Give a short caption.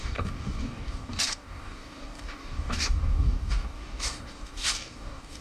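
Footsteps through grass and dry leaves: a few dull thumps with several short, sharp crackles in between.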